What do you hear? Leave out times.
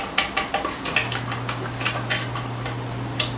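A spatula scraping heavy cream out of a glass measuring cup into a saucepan: scattered clinks and scrapes of the cup and spatula against the pot.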